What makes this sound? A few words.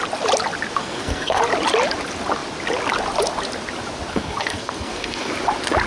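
kayak paddle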